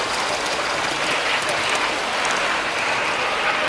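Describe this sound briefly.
Model live-steam locomotives running on a track layout give a steady rushing noise of steam exhaust and wheels on the rails.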